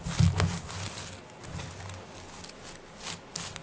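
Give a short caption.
Very long stiletto nails scratching and raking through hair on a scalp, close to the microphone: a dense, scratchy crackle that comes in busier spells with quieter stretches between.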